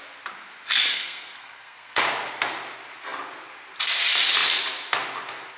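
Handheld bidet sprayer (bum gun) squeezed in several short bursts of spraying water. The longest burst, about a second, comes a little past the middle.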